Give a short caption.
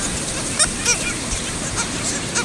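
Black skimmers in a nesting colony giving short, sharp calls.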